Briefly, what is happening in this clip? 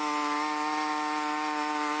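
The 15 hp petrol engine and band blade of a bandsaw mill run steadily as the mill cuts through a Blue Gum hardwood log.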